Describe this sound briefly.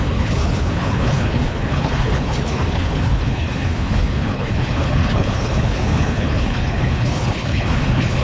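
Double-stack intermodal freight train's container cars rolling past, their wheels on the rails making a steady low rumble.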